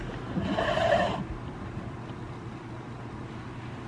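A woman's short, breathy laugh about a second in, then only a low, steady background hum.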